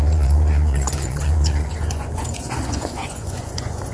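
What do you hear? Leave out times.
Dogs playing on grass, panting.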